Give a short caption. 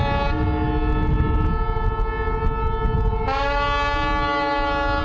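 Many ship horns blowing at once from the vessels moored in the harbour, as a salute.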